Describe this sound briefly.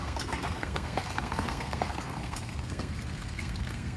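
Mitsubishi Electric mini-split heat pump outdoor units running in the rain: a steady low hum from the fans and compressors, with scattered sharp clicks of rain dripping and hitting nearby surfaces.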